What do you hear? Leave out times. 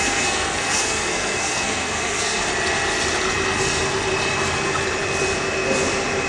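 Steady mechanical drone of a drum filling machine running as it fills a 209-litre oil drum through its filling lance.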